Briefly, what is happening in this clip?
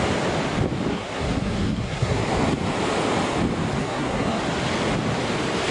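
Sea surf washing against a sea wall, with wind buffeting the microphone.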